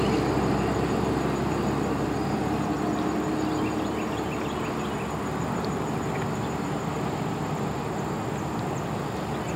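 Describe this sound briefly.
A loaded dump truck driving away. Its diesel engine and tyre noise fade steadily as it pulls into the distance.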